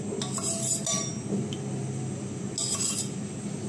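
Cooking oil being poured into an empty metal kadhai, with a sharp clink about a second in and a few short, softer clatters of the container and pan over a steady low hum.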